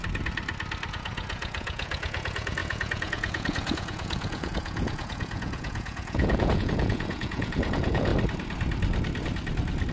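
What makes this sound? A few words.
tractor engine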